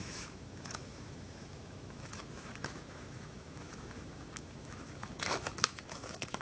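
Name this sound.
plastic wrap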